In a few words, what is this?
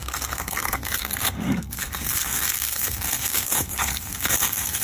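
plastic bag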